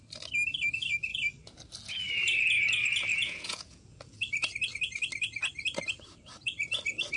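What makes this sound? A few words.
bird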